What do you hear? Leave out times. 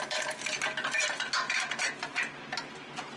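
Metal clinks, clicks and knocks at irregular intervals as trailer coupling hardware is handled, the air-line glad hands and fittings.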